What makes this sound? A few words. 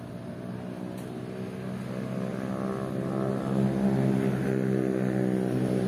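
vehicle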